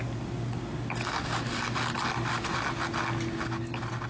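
A cotton swab wet with rubbing alcohol scrubbing old foam and glue residue off the edge of an 8-inch woofer cone: a quick run of scratchy rubbing strokes starting about a second in and stopping near the end, over a faint steady hum.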